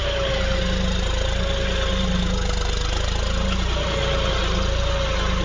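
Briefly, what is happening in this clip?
Farm tractor's diesel engine running steadily under load while pulling a disc plough, with a low rumble and a slightly wavering hum.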